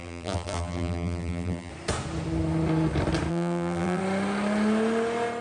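Nissan GT-R's twin-turbo V6 revving on a chassis dyno, with about four sharp exhaust bangs in the first half. Its note then climbs steadily in pitch and drops off near the end.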